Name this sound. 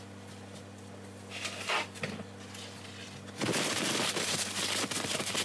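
paper towel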